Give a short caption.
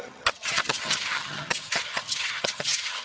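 Gunfire in a battle: a fast, irregular string of a dozen or more sharp shots, each trailing off in an echo, with men's voices calling in between.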